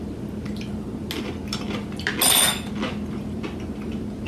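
A metal fork clinking and scraping on a small plate while a piece of kimchi cucumber is picked up, in light scattered taps, with one louder, short noise about two and a half seconds in.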